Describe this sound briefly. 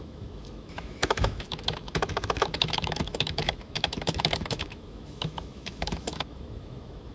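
Typing on a computer keyboard: bursts of rapid key clicks.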